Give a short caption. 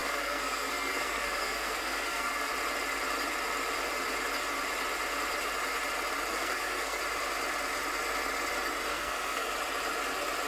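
AMA 714B mini lathe's 500 W motor and gearing running steadily with a whine, taking a light 0.1 mm cut along a bar of unhardened O1 tool steel.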